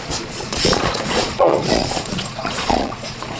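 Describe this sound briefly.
Dogs barking and splashing in a swimming pool.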